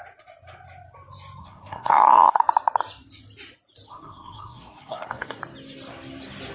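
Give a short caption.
Roosters crowing several times, with shorter calls in between.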